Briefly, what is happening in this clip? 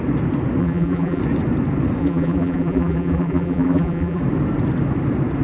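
Steady low drone inside the cabin of a Boeing 737-900ER in flight, the CFM56-7B engine and airflow noise heard from a window seat beside the engine.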